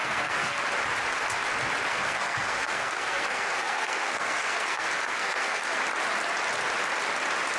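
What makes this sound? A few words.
audience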